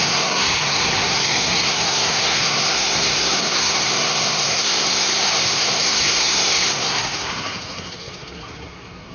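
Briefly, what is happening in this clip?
Heavy super stock International pulling tractor's turbocharged diesel running flat out under load during a pull.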